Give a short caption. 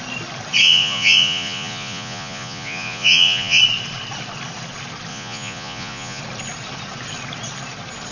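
Steady trickling water with birds chirping now and then.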